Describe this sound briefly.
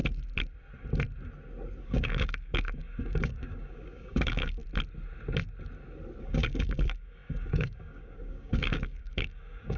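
Rowing shell under way, stroke after stroke.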